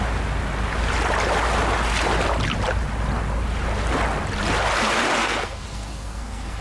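River water flowing and lapping, a steady wash of water noise, with a louder rush of water about five seconds in.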